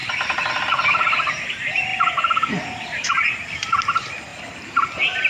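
Birds and frogs calling: a short, rapidly pulsing call repeats about once a second, with scattered high chirps and a few lower rising-and-falling calls, all over a steady high background chorus.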